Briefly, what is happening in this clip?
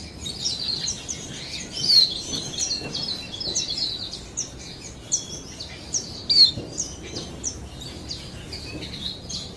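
Small finches chirping.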